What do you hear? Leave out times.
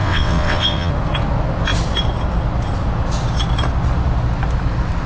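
Small metallic clinks, taps and scrapes as a thermostat and its housing are worked into place by hand, over a steady low hum.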